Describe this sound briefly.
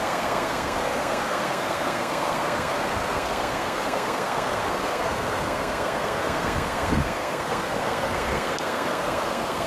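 Shallow, rocky river rushing over rapids: a steady, even sound of white water.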